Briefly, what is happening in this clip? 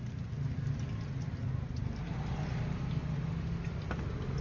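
Egg frying in a wok of hot oil, sizzling with scattered crackles, over a steady low hum.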